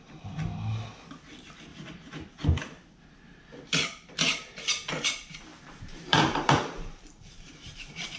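Metal scraper knife scraping and chipping out crumbling, water-soaked drywall: a run of short, gritty scrapes, fainter at first, then several loud strokes from about three and a half seconds in.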